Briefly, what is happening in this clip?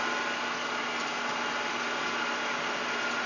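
Diesel engine of a 2020 Yanmar YT333 tractor running steadily under way, heard from inside the closed cab.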